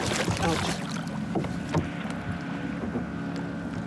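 Kayak being jostled as a person leans over its side and reaches into the water, with two sharp knocks on the hull about one and a half and two seconds in. A faint voice or grunt comes in early.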